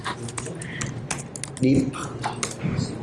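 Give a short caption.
Typing on a computer keyboard: irregular, quick key clicks while code is being entered.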